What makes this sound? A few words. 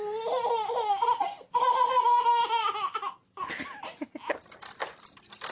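baby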